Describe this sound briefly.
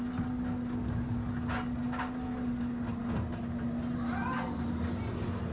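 Dino Jeeps ride car running along its track: a steady motor hum and rumble, with a few short clicks and clacks from the car on the rails.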